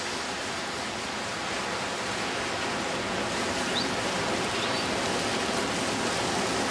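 Steady rush of ocean surf washing up a sandy beach, growing slightly louder over the stretch.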